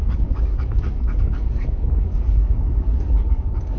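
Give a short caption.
Low, steady rumble of an off-road vehicle crawling over a rough, rutted dirt-and-snow trail, heard from inside the cab.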